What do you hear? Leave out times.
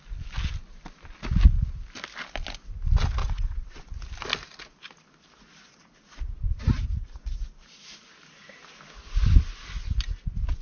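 Footsteps crunching and scuffing on a dry, gravelly dirt trail, uneven and irregular, with low thuds. Later come the rustle and bumps of a backpack being set down on rocks.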